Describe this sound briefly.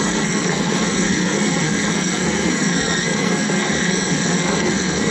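KitchenAid 13-cup food processor motor running continuously, chopping and mixing pie crust dough.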